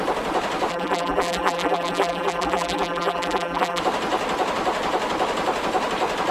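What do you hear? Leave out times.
1929 Gardner 3J5 two-stroke reversible marine engine running steadily, giving a rapid, even mechanical clatter.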